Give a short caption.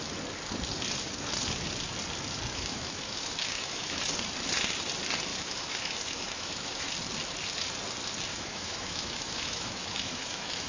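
Heavy rain falling steadily in a thunderstorm, a dense hiss of patter with many small drop ticks.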